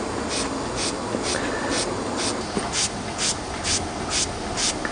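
Doll toy horizontal steam engine running smoothly on compressed air, its cylinder exhausting in short, evenly spaced hisses of about two puffs a second.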